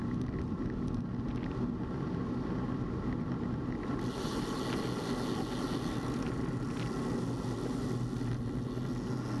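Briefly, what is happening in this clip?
Steady travelling noise of a moving vehicle at constant speed, with an even hum.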